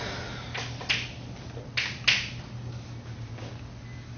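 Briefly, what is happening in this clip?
Chalk writing on a blackboard: irregular sharp taps and short scratchy strokes as the chalk meets the board, over a steady low hum.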